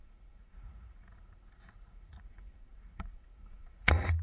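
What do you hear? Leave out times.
Knocks and scuffs of a climber's hands and shoes on an indoor climbing wall and its holds, picked up by a helmet camera: a few light clicks.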